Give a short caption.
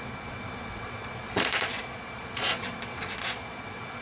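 Light clicks and clatters of small hard objects being handled.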